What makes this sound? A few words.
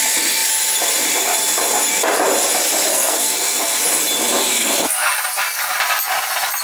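power drill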